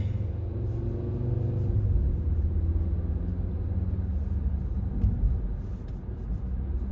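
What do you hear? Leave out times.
Car driving, heard from inside the cabin: a steady low rumble of engine and road noise that swells and eases, with a few brief knocks.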